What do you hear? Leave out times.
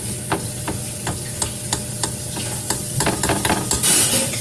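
A spoon stirring melted chocolate in a bowl: irregular scraping and tapping against the bowl.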